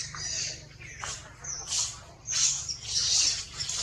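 Birds chirping in short, high-pitched bursts every half second or so, over a faint steady low hum.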